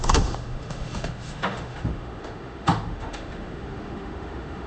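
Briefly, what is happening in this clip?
Handling noise from a small FPV drone and its onboard camera being picked up and held by hand: a series of sharp knocks and clicks.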